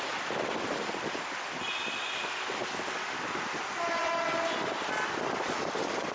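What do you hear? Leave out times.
Steady city traffic noise with a few short horn toots.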